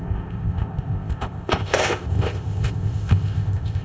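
Steady low rumble of street traffic, with a few brief scrapes and rustles over it, the loudest about two seconds in.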